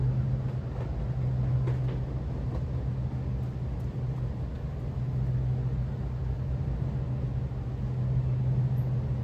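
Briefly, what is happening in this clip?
Bard wall-mount air conditioner running with its newly replaced condenser fan motor.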